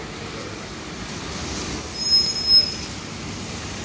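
City street traffic noise, with a brief high-pitched squeal a little over two seconds in.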